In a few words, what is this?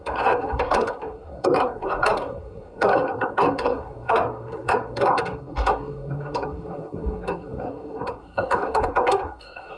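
washing machine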